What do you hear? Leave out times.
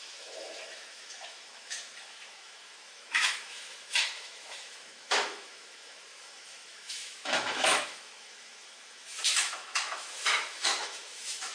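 Irregular knocks and clatter of things being handled, like drawers, cupboard doors and dishes.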